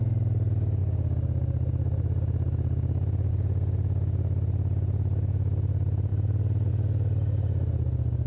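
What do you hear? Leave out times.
ATV engine running steadily under way, loud and close, with small shifts in engine pitch.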